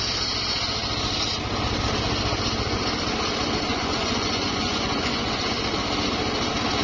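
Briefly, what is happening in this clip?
Engine-driven homemade circular saw bench running steadily while its blade rips wooden planks lengthwise. The high sound of the cut changes several times as the wood is fed through and the blade moves in and out of the cut.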